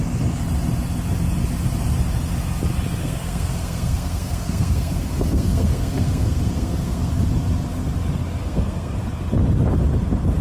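Porsche 911 Carrera 4S (991.1) 3.8-litre flat-six idling steadily.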